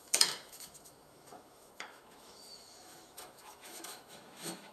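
A thin wooden bead strip knocking and rubbing against a wooden case as it is fitted into place by hand: a sharp knock near the start, a click about two seconds in, then a few lighter taps and scrapes.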